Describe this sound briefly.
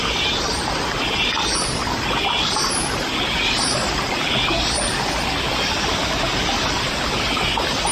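A small forest stream trickling steadily over rocks.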